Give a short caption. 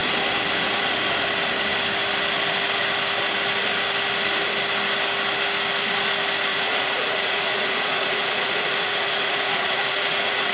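CNC router spindle spinning up.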